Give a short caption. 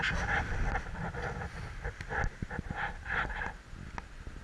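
A person breathing hard close to the microphone while walking, with scattered scuffs and clicks.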